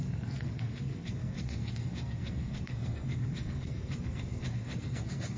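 A Cavalier King Charles spaniel panting hard while lying at rest, rapid breaths with many small mouth clicks.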